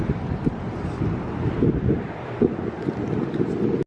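Wind buffeting the camera microphone: a low, gusty rumble.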